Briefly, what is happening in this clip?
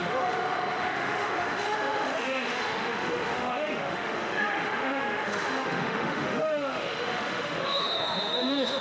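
Bandy match sound on the ice: players shouting to each other over a constant wash of play noise, with occasional sharp stick-and-ball knocks.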